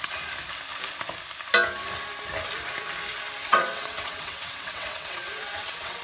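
Minced meat sizzling as it fries in a stainless steel pot while a wooden spoon stirs and scrapes through it. Twice, about two seconds apart, the spoon knocks sharply against the pot, which rings briefly.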